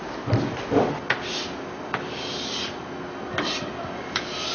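Two low knocks, then a series of short scraping strokes across a hard surface with sharp taps between them.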